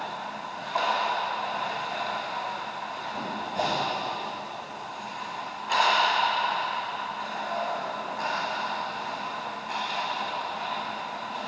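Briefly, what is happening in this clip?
Ice hockey play on a rink.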